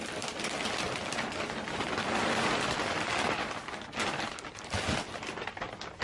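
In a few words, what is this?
packaging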